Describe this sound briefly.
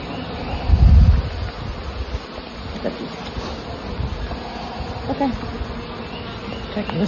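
Honeybees buzzing around an open top-bar hive, with a few individual buzzes rising and falling in pitch.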